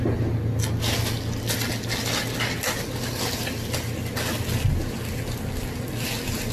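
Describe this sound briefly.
Close-up eating sounds: fried catfish being pulled apart by hand and chewed.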